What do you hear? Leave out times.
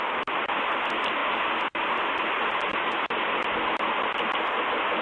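Steady, even hiss of noise on a nest camera's audio, with a few brief dropouts.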